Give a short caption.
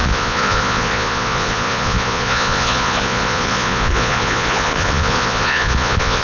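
Honeybees from a freshly shaken-in package buzzing around the open hive.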